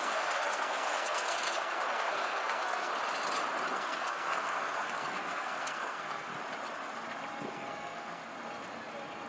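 A 15-inch gauge miniature steam train running past, its coaches rolling and clicking over the track while the steam locomotive's hiss fades as it draws away.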